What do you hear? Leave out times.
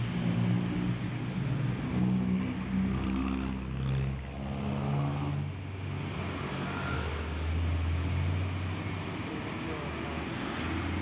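Road traffic on a wet street, with tyres hissing and vehicle engines running.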